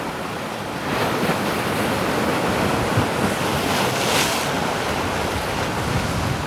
Spain, Cadaqués, Punta des Baluard - Punta des Baluard
You decided to go for a walk along the seaside via Riba Nemesi LLorens. At Punta des Baluard, it is a tight hairpin bend and there is no pavement. So here is your choice: either you get splashed by the sea that is hitting and copiously washing the street, or crashed by the many vehicles - cars and above all scooters and quads - that noisily run through the town.